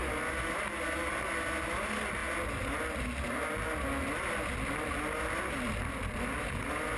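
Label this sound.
powerboat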